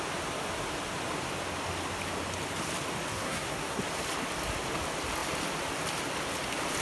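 Shallow stream running steadily over stones, with splashing as someone wades through the water.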